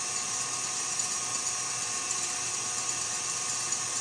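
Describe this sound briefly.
Stand mixer running steadily on medium speed, its wire whisk beating egg whites for meringue.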